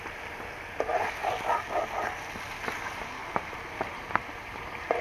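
Metal spoon stirring meat in a metal karahi over a wood fire: a steady frying sizzle with sharp clicks of the spoon striking the pan, several of them in the second half.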